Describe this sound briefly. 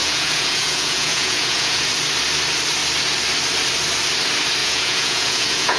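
Paint spray gun hissing steadily while spraying.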